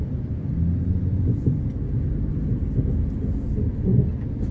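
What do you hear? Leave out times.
Engine and road noise from a vehicle driving along a winding road: a steady low rumble, with the engine note shifting up and down.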